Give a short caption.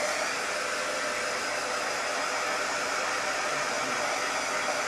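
Handheld craft heat tool running steadily, its fan blowing hot air over freshly applied chalk paste to dry it.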